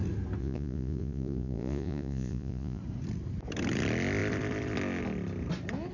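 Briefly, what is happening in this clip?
Several motorcycle engines idling, with throttle blips.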